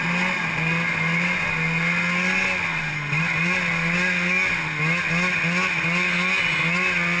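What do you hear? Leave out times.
Arctic Cat snowmobile engine running under the rider, heard from on board.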